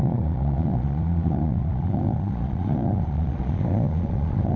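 Four-wheeler (ATV) engine running steadily while riding, its pitch rising and falling slightly with the throttle.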